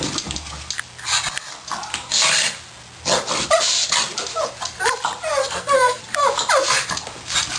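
Pug whining and yipping during play, a quick run of short high whines in the middle, among scuffling and knocking sounds of the rough-and-tumble.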